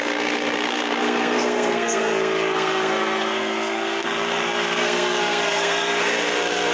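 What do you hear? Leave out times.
Engine of a 1:6 scale radio-controlled Fieseler Storch model plane running steadily in flight, its pitch rising and falling slightly as it flies past.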